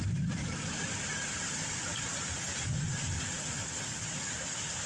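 Heavy rain falling steadily in a storm, with short low rumbles about half a second in and again around three seconds in.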